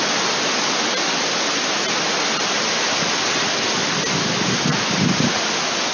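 Hurricane wind and heavy rain: a loud, steady hiss, with a brief swell about five seconds in.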